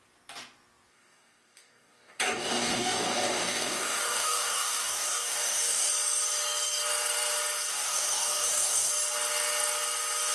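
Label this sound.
band saw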